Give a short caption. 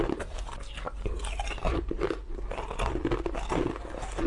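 Close-miked crunching and chewing of a mouthful of shaved ice and ice chunks: a steady, unbroken run of crisp crunches.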